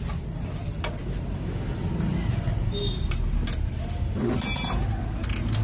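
Steel hand tools, a spanner and a socket extension, clinking against metal while a 10 mm bolt is undone. There are scattered light clicks, then a quick cluster of sharp, ringing metallic clinks about four seconds in.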